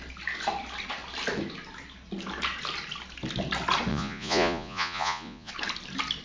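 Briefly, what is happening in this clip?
Water splashing and sloshing in a bath in irregular bursts as a baby monkey is washed.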